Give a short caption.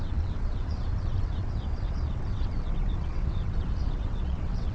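Outdoor ambience of many small birds chirping and twittering over a steady low rumble, with a few clear rising call notes standing out now and then.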